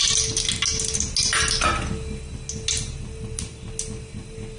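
A few light metallic clicks and taps from an aluminium kadai on a gas stove, over a faint steady hum, with a soft hiss that fades over the first couple of seconds.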